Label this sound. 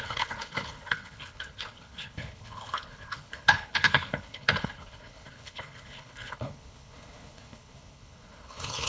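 coffee stirring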